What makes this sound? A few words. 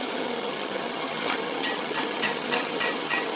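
hammer on anvil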